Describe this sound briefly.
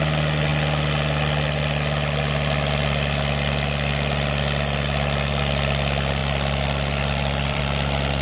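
Off-road 4x4 engine running steadily under load while the vehicle is bogged in deep mud. Its pitch sags and recovers a few times, and the sound jumps abruptly a couple of times.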